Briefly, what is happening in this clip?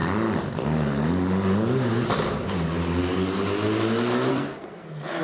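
A Mitsubishi Lancer Evolution rally car's turbocharged four-cylinder engine revs up and down through gear changes.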